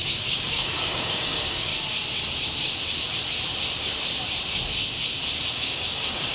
榕堤, Tamsui District 新北市 - Sound tide and Cicadas cry
Before typhoon, Sound tide, Cicadas cry
Zoom H2n MS+XY